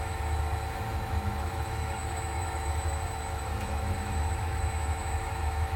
Utena, Lithuania, study of abandoned lights tower
contact microphones on big metallic light tower. and surrounding electromagnetic field captured by Priezor
10 July 2018, ~19:00